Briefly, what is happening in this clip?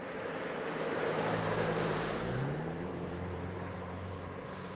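Peugeot 306 Break estate car driving past.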